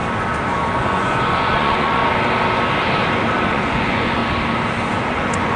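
Airbus A321neo jet engines at taxi idle, heard from a distance: a steady rushing hiss with a faint steady whine and a low hum, unchanging in level.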